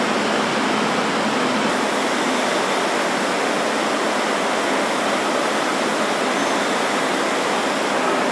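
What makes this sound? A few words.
paper machine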